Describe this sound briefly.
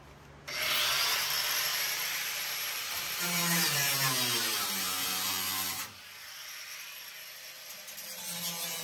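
Corded angle grinder grinding the cut edge of a steel pickup-bed side in two long bursts, its pitch sagging and rising as it bites.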